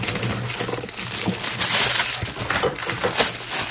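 A clear plastic packaging bag crinkling and rustling as a coiled phone cord is taken out of it, with a few sharper, louder crackles near the end.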